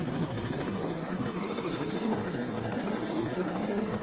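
Helicopter rotor chop and engine running steadily, a fast even beating over a dense low rumble.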